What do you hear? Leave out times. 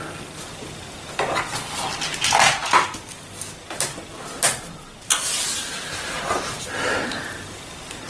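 Small metal washers and screws being handled.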